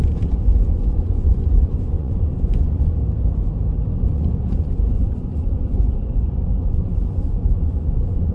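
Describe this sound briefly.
Steady low rumble of a car driving slowly over packed snow, heard from inside the cabin: engine hum under tyre and road noise.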